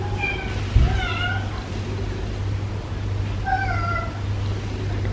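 A domestic cat meowing faintly, three short calls. The second and third calls are about three seconds apart.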